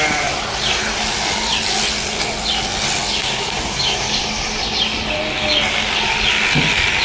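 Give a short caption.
A sheep-shearing handpiece running steadily through a ewe's fleece, with a steady hum and a dense, fine ticking. Sheep bleat several times over it.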